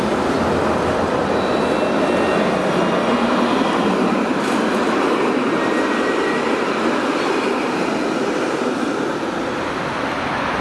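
Alstom Citadis 402 electric tram rolling past on street track: a steady rumble of wheels on rail that swells slightly as it goes by, with a faint high whine while it passes.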